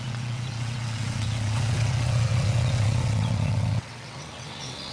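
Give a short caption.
BMW R1200GS's air/oil-cooled boxer twin running as the bike rides toward and past the microphone, the engine note swelling in two passes.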